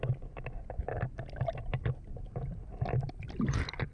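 Muffled knocks, clicks and a low rumble of water moving around a camera held underwater. Near the end comes a louder splashing rush as the camera breaks the surface.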